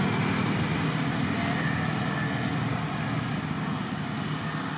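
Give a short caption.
Steady noise of a passing motor vehicle.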